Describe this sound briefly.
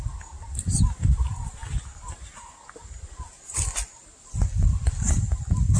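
Outdoor bush ambience: low rumbling in irregular gusts, with faint short bird-like chirps and a thin, steady high insect-like whine.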